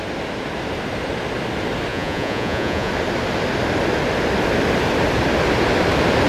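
Water of the Snake River spilling over a low dam and cascading over rocks: a steady rushing noise that grows gradually louder.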